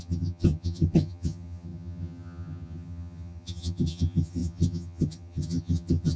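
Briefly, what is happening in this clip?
Fingertips and nails tapping quickly on a paper-covered tabletop, in three flurries of rapid taps with short pauses between them.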